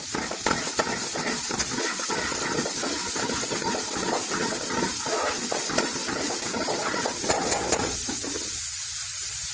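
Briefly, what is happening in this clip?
Chopped onion and garlic sizzling in hot oil in a metal pan.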